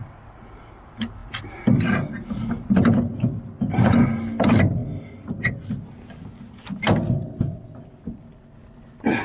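Irregular metal clanks and knocks as the center mounting pin of a Sno-Way snow plow frame is worked back and forth in its bracket by its handle, with a few loud, briefly ringing knocks among quieter rattling.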